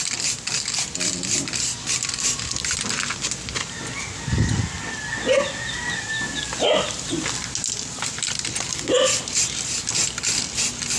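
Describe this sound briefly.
A dog barking a few times.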